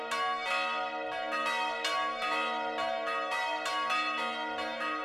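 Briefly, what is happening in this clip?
Full peal of several swinging church bells heard from inside the belfry.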